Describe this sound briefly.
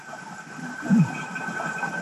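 Underwater ambient noise picked up through a static camera's housing on the seabed.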